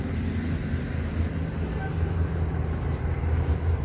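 Wind blowing across a phone's microphone, a steady low rumble.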